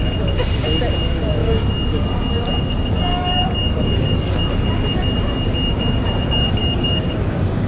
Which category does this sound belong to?
Soundscapes > Urban